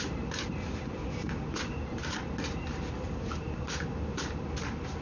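Tarot cards being shuffled by hand: a string of crisp card snaps and slaps at uneven intervals.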